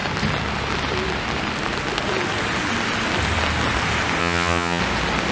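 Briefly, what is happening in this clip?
Steady rain falling on wet pavement.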